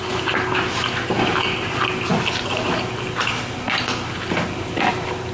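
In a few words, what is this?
human voice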